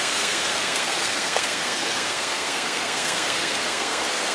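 A steady, even hiss with no clear separate strikes.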